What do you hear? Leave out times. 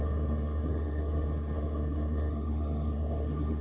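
Passenger plane cabin noise in flight: a loud, steady low drone from the engines, with a few faint steady tones above it.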